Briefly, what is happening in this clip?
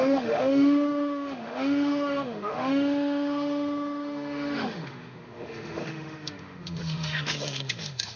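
Ski-Doo snowmobile engine revving up and falling back again and again as the throttle is worked through deep powder.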